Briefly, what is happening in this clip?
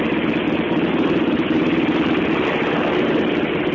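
Motorcycle engine running steadily while the bike is under way.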